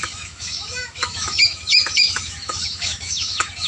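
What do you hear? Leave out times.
A crowd of caged black francolin chicks peeping: many short, high chirps overlapping continuously, over a steady low hum.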